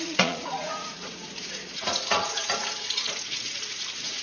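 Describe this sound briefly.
Slices of Spam sizzling in a hot oiled pan, with clinks and scrapes of a metal fork against the pan as they are turned and lifted out.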